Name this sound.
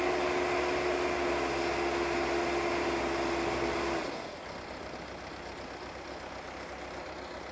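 skid steer engine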